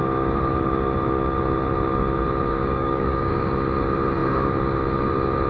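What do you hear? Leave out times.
Motorcycle engine running at high revs at highway speed.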